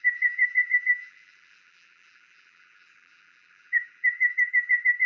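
Golden babbler singing: two phrases of clear whistled notes on one pitch. Each phrase is a single lead note followed by a quick, even run of six or seven notes; the second phrase begins about three and a half seconds in.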